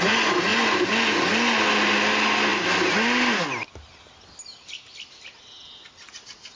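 Electric countertop blender running for about four seconds, puréeing baked tomatoes and spices into ketchup. Its motor pitch dips and recovers several times early on, then holds steady, dips once more and cuts off. Birds chirp faintly after it stops.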